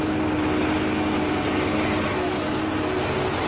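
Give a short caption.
Vehicle engine running steadily.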